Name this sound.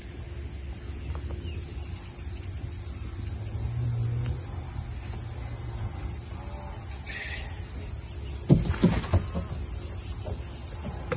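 outdoor ambience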